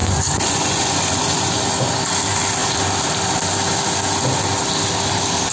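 Urad dal pakora batter deep-frying in hot oil in a pan: a steady sizzle as more batter is dropped in by hand, with a couple of small ticks.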